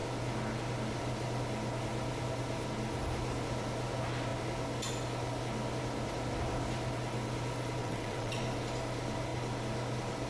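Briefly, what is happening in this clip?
Steady mechanical hum of industrial machinery running.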